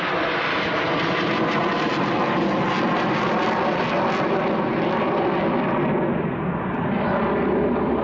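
Jet engines of four F/A-18 Hornets flying over in formation: a loud, steady rushing roar. Its hiss dulls from about five and a half seconds in.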